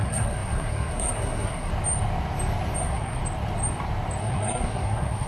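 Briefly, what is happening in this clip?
Model chairlift running, with a steady low hum from its drive.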